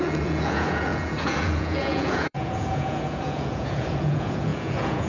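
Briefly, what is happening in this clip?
Steady low rumble of gym room noise.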